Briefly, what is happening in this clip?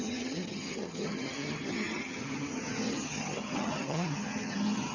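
Several classic two-stroke motocross bikes riding a dirt track, their engines revving up and down over one another.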